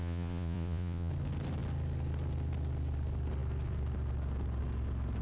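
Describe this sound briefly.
Dirt-track modified race car's engine heard loud from inside the cockpit, running at steady low revs.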